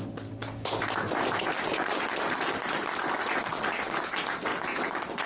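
Audience applauding, the clapping starting about half a second in and going on steadily.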